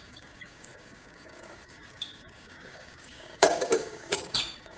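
Plastic lid set onto a stainless-steel mixer-grinder jar and pressed down: a sharp clatter a little past halfway, then two or three quick clicks as it seats. Before that, only faint small clicks.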